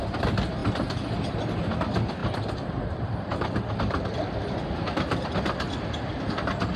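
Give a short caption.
Miniature-railway passenger carriages rolling along the track: a steady rumble of wheels on rail with many short, irregular clicks and knocks.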